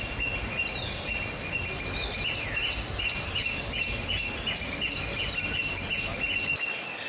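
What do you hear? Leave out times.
Birds chirping in rapid, repeated notes over a steady high-pitched insect drone.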